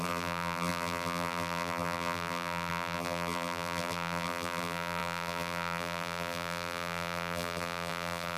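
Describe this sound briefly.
Heavy diesel road-construction machinery running steadily, with a low engine drone.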